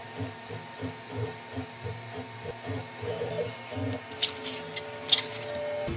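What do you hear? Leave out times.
3D printer running a print.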